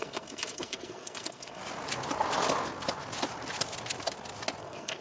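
Hand laminating roller pressing a glued Filon fiberglass sheet down onto the trailer roof: irregular clicks and knocks, with a brief rolling rush about two and a half seconds in.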